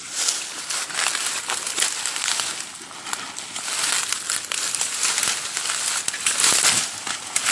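Rustling and crinkling of footsteps and plastic gear moving through grass and dry leaves, with many sharp crackles that are loudest near the end.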